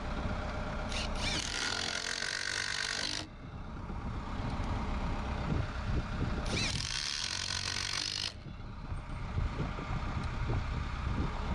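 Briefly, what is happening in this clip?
Cordless impact driver hammering screws through a steel post-base bracket into a wooden post.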